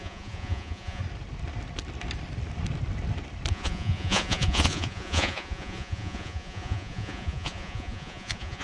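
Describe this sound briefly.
Riding noise of a road bike picked up by a bike-mounted action camera on a climb: steady rumble and wind hiss, with irregular sharp clicks and rattles that bunch into louder clusters a few times.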